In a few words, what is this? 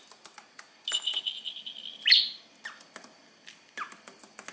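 budgerigar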